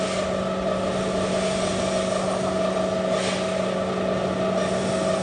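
Rapeseed roasting machine running: its rotating drum gives a steady mechanical hum with an even hiss over it.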